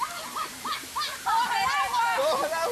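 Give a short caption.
Several people's excited voices, with short bursts of laughing and calling out.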